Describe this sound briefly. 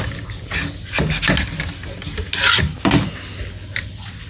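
Metal scraper prying and scraping 3D-printed PETG net pots and their raft off a printer's glass bed: a string of irregular clicks, scrapes and knocks over a low steady hum.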